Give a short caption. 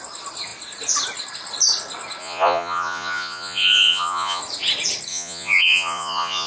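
Wild birds chirping in short, scattered high calls and a few longer whistles.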